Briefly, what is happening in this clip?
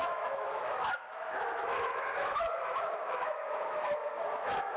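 Dogs barking and yipping over one another in a loud, continuous din that barely lets up.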